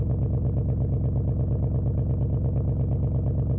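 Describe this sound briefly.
2012 Ford Mustang GT's 5.0 Coyote V8 heard right at the tailpipe through Flowmaster Outlaw axle-back mufflers.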